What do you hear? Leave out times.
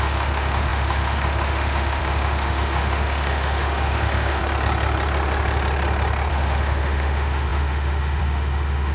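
Dodge Ram's 5.9L Cummins inline-six turbo diesel idling steadily: a deep even drone with a fast, regular diesel ticking over it.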